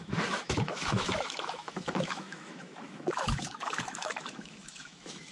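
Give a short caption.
A small hooked fish splashing at the surface beside an inflatable boat as it is brought to a landing net, with irregular splashes and knocks from the handling.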